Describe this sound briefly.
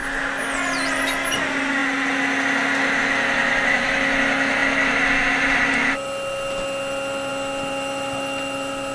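Rollback tow truck's engine and hydraulic winch system whining steadily while pulling a pickup up the tilted bed, broken by abrupt cuts.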